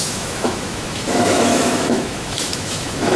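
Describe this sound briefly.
A sheet of Kami origami paper being folded by hand.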